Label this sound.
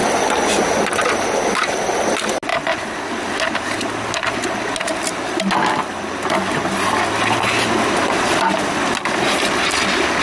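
machete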